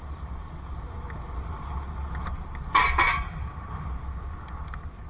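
Steady low rumble of wind and riding noise on a bicycle helmet camera, with a brief sharp rattle about three seconds in.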